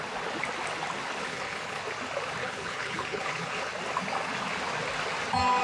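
Intro sound bed of a steady rushing hiss. About five seconds in, a sudden struck note cuts in and rings on as a chord of steady tones.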